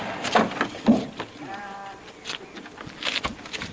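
Wooden knocks and bumps as a wooden cupola is shoved and shifted against the plank roof, the loudest about half a second and a second in, with more a little after three seconds. A brief pitched call sounds near the middle.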